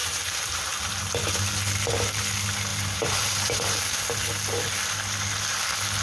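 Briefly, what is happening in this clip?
Slices of Chinese New Year cake sizzling steadily as they pan-fry in oil in a wok, growing a little louder over time. Scattered sharp clinks of a metal spatula against the wok as the slices are moved and turned.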